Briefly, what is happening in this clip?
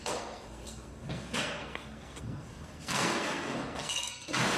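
Bar glassware and a metal cocktail shaker clinking and knocking on the counter: a few separate sharp knocks.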